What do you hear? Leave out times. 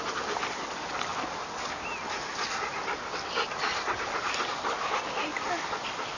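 German Shepherd dogs panting.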